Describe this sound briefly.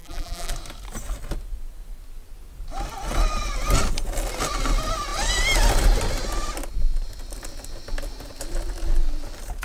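Traxxas TRX4M mini RC crawler's small electric motor and geartrain whining in bursts, the pitch sliding up and down with the throttle as it climbs under load. Tyres scrabble and knock on the hard steps between bursts.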